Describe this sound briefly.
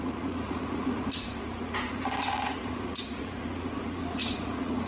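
Birds calling.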